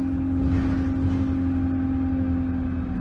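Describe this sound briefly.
Bus engine and drivetrain running, heard from inside the passenger cabin: a steady drone whose pitch shifts in steps a few times as the bus changes speed and gear, with a few short knocks and rattles.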